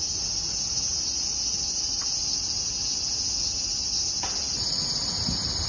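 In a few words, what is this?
insects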